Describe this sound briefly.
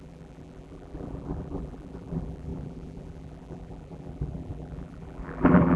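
Thunder rumbling low and unevenly, swelling in waves.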